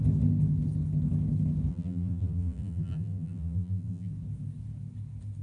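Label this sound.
taiko drum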